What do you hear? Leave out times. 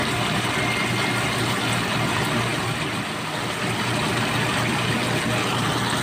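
Chicken pieces simmering in tomato broth in a pan on the stove: a steady hiss.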